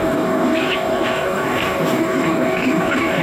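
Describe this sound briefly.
Bodega 12 V dual-zone fridge/freezer's compressor running on its first start-up: a steady whirring hum with refrigerant gurgling like water and scattered little clinks. The owner takes the noises for a first run and later traces the odd noise to the fridge not sitting level.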